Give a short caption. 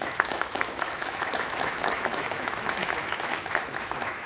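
Audience applauding, many hands clapping.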